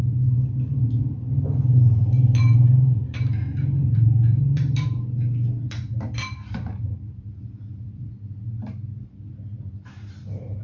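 A metal spoon clinks against a glass bowl several times while stirring liquid jelly mixture, the clinks bunched in the middle and again near the end. Under them is a low steady hum that is loudest in the first half and drops after about seven seconds.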